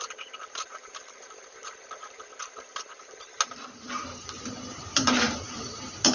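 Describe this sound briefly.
Moong and urad dal fritters deep-frying in oil in a metal kadai, a faint crackling sizzle.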